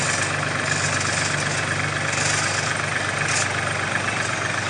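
Crawler rice combine harvester's engine running steadily, a constant-pitch low hum.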